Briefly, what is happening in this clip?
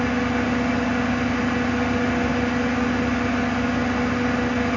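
Bosch WAQ28470GB washing machine spinning its empty drum at 1400 rpm, a steady whine over a rushing hum.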